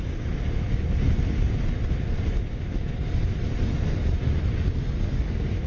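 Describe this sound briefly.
Suzuki motorcycle riding at freeway speed: a steady rumble of engine, road and wind noise on the microphone, with no breaks or sudden events.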